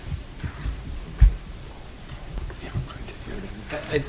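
Hushed, murmured voices of people conferring near table microphones, too low to make out words, with a single dull thump against the table or microphone about one and a half seconds in.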